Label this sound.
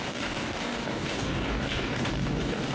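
rain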